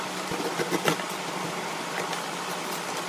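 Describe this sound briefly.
Steady fan-like whir with a low hum, with a few light taps and rubs of a cardboard shoe box being handled.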